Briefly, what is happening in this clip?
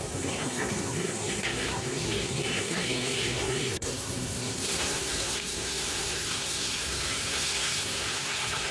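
Fish frying in hot oil in a wok, sizzling steadily.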